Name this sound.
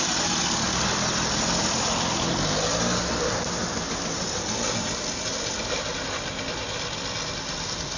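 scooter engine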